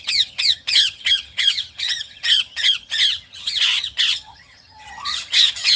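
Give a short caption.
Rose-ringed parakeets (Indian ringnecks) squawking.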